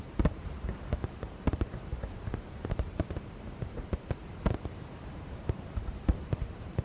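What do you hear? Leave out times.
Fireworks display.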